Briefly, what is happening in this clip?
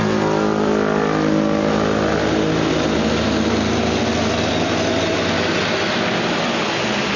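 Heavy diesel trucks passing on a wet road, their tyres hissing through the water over their engines.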